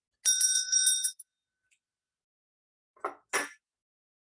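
A small hand bell struck once, ringing with several high tones that stop abruptly after about a second, marking the end of a minute of silence. Two short, sharp sounds follow about three seconds in.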